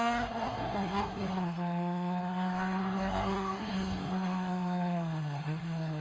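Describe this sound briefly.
Honda Integra Type R's four-cylinder engine through a Spoon exhaust, running under load on a chassis dynamometer.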